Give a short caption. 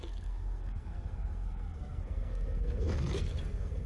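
A hooked rainbow trout thrashing and splashing at the water's surface in bursts.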